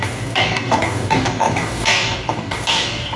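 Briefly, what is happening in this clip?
A Mitsubishi 4D56 diesel injector nozzle on a hand-lever pop tester makes clicks and knocks as the lever is pumped slowly to build pressure.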